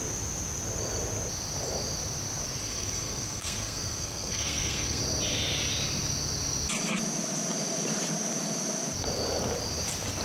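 Insects chirring in a steady high-pitched drone, with a few light clicks; the loudest two come close together about seven seconds in.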